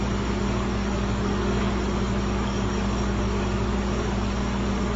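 Steady low hum with a faint hiss over it, unchanging throughout: background room tone.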